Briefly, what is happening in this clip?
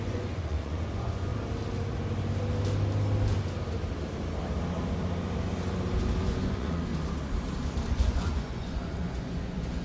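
Cummins ISM diesel engine of a 2000 Neoplan AN440A transit bus, heard from inside the cabin, pulling the bus along.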